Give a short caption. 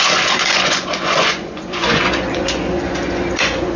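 Two cats eating dry kibble from the plastic tray of a Wopet automatic feeder: kibble rattling and clinking against the tray.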